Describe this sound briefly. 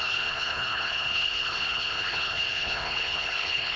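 Loud F-16 fighter jet engine sound: a steady high-pitched whine with a strong constant tone over a rushing noise, holding level without a clear rise or fade.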